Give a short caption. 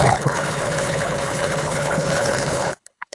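Industrial sewing machine stitching welt (vinyl wrapped around welt cord), running in several stretches with short stops.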